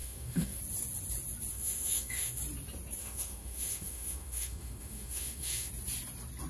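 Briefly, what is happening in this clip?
Plates, bowls and cutlery clinking as people serve themselves at a buffet and eat, with scattered sharp clinks of china and metal.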